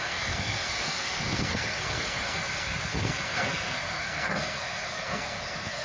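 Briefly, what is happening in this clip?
Steady hiss of escaping steam from the ex-Lancashire & Yorkshire Railway 0-6-0 steam locomotive LMS 12322 as it moves slowly away, the hiss gradually fading.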